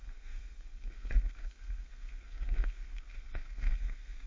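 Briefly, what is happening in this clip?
Bicycle rattling and knocking as it rides over a bumpy dirt woodland trail, over a steady low rumble of wind and tyres on the camera's microphone.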